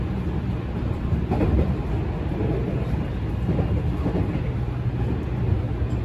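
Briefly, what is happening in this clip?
Running sound of a JR West 207 series electric commuter train, heard from inside the car: a steady rumble of wheels on the rails with a scattering of clacks over rail joints. Under it is a low steady hum from the train's Mitsubishi transistor-inverter traction drive.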